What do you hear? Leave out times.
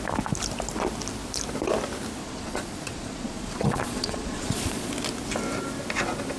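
Close-miked chewing and biting of wild raspberries.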